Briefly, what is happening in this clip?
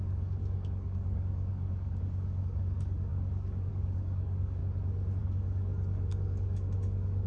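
Scania N230UD OmniCity bus's five-cylinder diesel engine running under way, heard from inside the cabin: a steady low drone with a few tones that drift slowly up and down in pitch.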